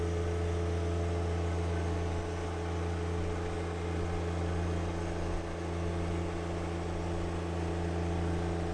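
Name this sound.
tractor engine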